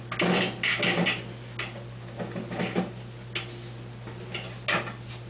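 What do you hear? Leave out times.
Scattered knocks and clunks, like doors or cupboards handled off-camera: about a dozen short, irregular thuds and clicks.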